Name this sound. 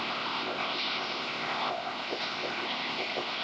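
noise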